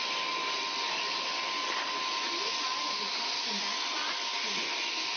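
Sheep-shearing handpiece on its overhead drive running steadily as it cuts through a sheep's fleece, a constant high whine over a steady hiss.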